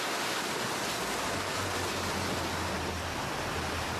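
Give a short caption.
Wind rushing over the microphone above the wash of open sea.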